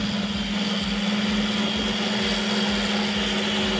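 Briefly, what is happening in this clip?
John Deere 8430 tractor's PowerTech 9.0-litre six-cylinder turbo diesel roaring at full throttle under heavy load, pulling a subsoiler's shanks deep through the ground, with a high turbo whine.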